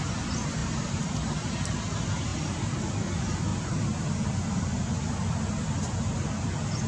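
Steady low rumbling background noise with no distinct events, stopping abruptly at the very end.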